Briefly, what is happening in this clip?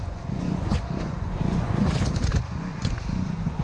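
Motorcycle engine running under changing throttle as it rides a rough dirt trail.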